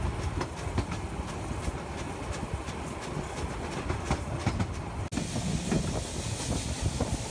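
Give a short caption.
Steam train running, its wheels clattering over the rails with a continuous rumble.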